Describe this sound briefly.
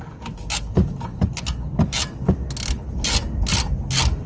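Ratchet wrench clicking as a brake caliper bolt is worked while a spanner holds the guide pin.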